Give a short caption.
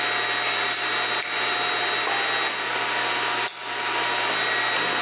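Ironworker's electric motor running with a steady hum.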